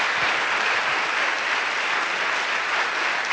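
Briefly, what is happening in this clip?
Audience applauding at the close of a talk.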